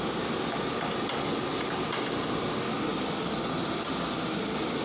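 Hand tools clicking and tapping on the car's front-end metalwork as bolts and brackets are worked loose: about six light, sharp clicks at irregular intervals, bunched in the first two seconds with one more about four seconds in, over a steady background hum.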